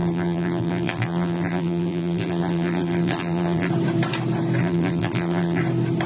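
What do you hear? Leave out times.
Steel ladle scraping and clacking against a large iron wok as fried rice is stirred and tossed, with many quick strikes over the sizzle of the rice frying. A steady low hum runs underneath.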